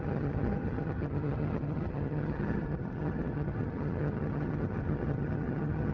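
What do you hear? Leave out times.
Kawasaki Z1000 inline-four running through a 4-into-1 aftermarket exhaust fitted with a baffle, with wind rushing past, heard while riding at road speed.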